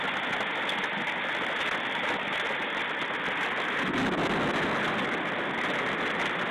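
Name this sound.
hail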